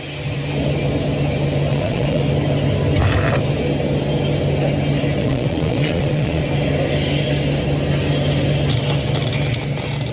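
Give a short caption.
A steady low hum throughout.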